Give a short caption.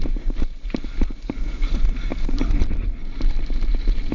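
Mountain bike descending a dirt and gravel trail: a steady low rumble of wind buffeting the riding camera's microphone, with frequent knocks and rattles from the bike over bumps.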